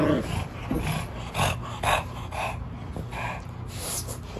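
A French bulldog and a Great Dane play-fighting, with a string of short, noisy breaths roughly every half second that fade out near the end.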